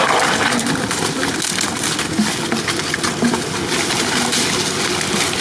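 Baby macaques scuffling in dry leaves and knocking a plastic bottle about, giving scattered crackles and rustles, with a louder burst of rustling just after the start. A few short, low calls sound in the background.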